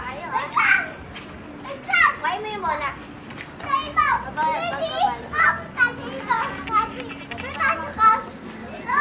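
Several young children calling out and chattering in high voices while playing a running game, in short bursts with brief pauses.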